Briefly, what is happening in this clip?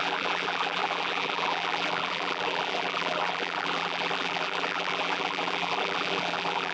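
Engine of a 7¼-inch gauge miniature GP40 locomotive, no. 7443, running at a steady pitch as it pulls the train along the track, with the noise of the wheels rolling on the rails.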